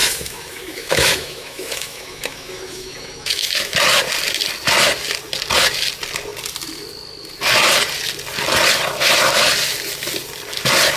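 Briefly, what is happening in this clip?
Dry breadcrumbs crunching and rustling as raw chicken drumsticks are pressed and turned in them by hand.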